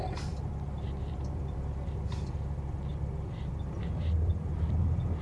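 Semi truck's diesel engine running steadily while driving, heard from inside the cab, growing louder about three and a half seconds in. Two brief clicks.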